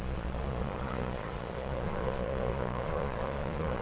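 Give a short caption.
Wind buffeting the microphone and rumble from riding a bicycle, with scattered light clicks and rattles.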